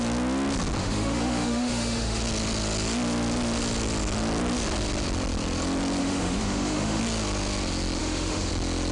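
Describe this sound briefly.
Husqvarna TE250 enduro motorcycle's single-cylinder engine being ridden, its revs rising and falling over and over with throttle and gear changes. Heard loud and close from a camera mounted on the bike.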